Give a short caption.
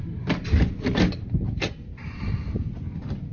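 A cabin door being handled and pushed open.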